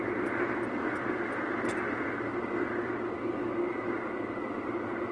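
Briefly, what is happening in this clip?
Car cabin noise while driving on a motorway: a steady rush of tyre and road noise with a low drone underneath.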